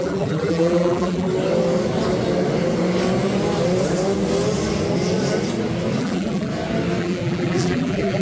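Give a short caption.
Several BriSCA F2 stock car engines racing together, their overlapping notes rising and falling in pitch as the cars lap the oval.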